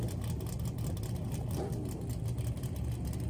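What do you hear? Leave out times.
Off-road race truck engines running loudly and steadily.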